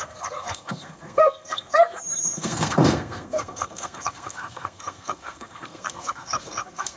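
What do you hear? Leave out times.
Hunting dogs barking and whining in short bursts, on and off, with people's voices in the background.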